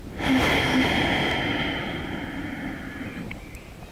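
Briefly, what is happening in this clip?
A woman's slow, deep breathing, faint.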